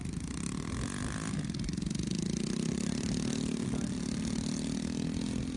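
Quad bike (ATV) engines running; the main engine's pitch rises about two seconds in, then holds steady.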